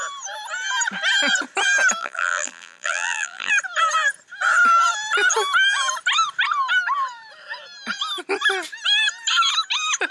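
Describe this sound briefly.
Several malamute puppies howling and whimpering together, high wavering cries that overlap, played back from a video through a speaker.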